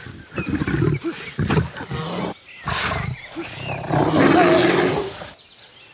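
A bear roaring in a series of rough growls, the longest and loudest near the end, cutting off suddenly about five and a half seconds in.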